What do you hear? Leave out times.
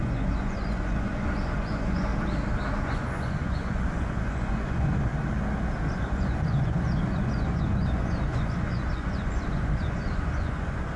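Diesel engine of a truck-mounted UNIC crane running steadily, driving the crane's hydraulics while it holds a suspended office container.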